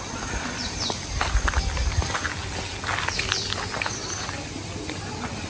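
Footsteps of a person in sandals walking away, a loose series of light steps, with a low rumble on the microphone about a second in.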